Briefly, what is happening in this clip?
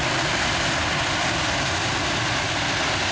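Boeing 777 freighter's GE90 jet engines on landing.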